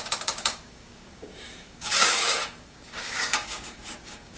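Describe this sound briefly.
Steel saw-set gauge (a spider) rocking on the set teeth of a one-man crosscut saw blade to check the tooth set.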